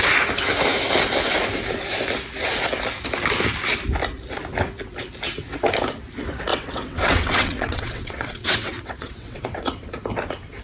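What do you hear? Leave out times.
Close-up chewing with irregular crunching, from mouthfuls of Tom's Hot Fries crunchy corn snack sticks and a sub sandwich.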